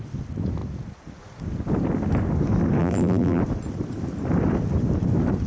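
Wind buffeting the camera's microphone in loud, uneven gusts, growing stronger about one and a half seconds in.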